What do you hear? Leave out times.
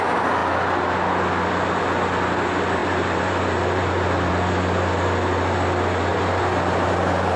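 Rail grinding train passing: a steady low drone from its diesel engines under a broad rasping hiss from the grinding stones on the rails.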